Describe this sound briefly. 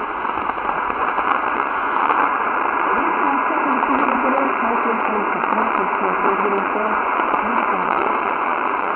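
Tecsun PL-450 portable radio on the longwave band, being tuned across it, its speaker giving steady static hiss with brief whistling tones as it passes signals.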